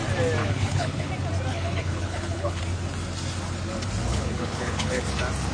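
Low, steady rumble of a heavy vehicle engine running close by, its pitch dropping about four seconds in, with people chatting in the background.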